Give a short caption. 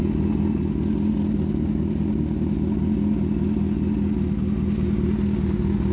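Honda CB550F's air-cooled inline-four engine idling steadily, with an even, unchanging beat.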